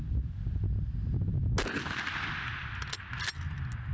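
A single rifle shot about two seconds in, with a long echoing decay, followed about a second later by two or three short sharp ticks.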